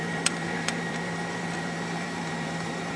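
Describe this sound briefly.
ACE KISS 104 selective solder machine running with a steady hum on one low tone.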